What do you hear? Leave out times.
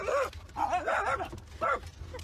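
A dog vocalizing: a run of wavering, warbling howls.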